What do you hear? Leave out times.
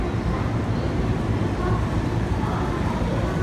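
Electric commuter trains running through station platforms on the Hanshin line.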